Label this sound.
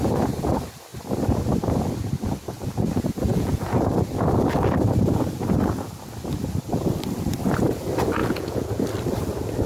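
wind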